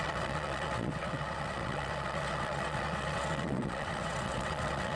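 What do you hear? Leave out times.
Caterpillar 3406 14.6-litre inline-six turbo diesel in a Kenworth T600 truck idling steadily.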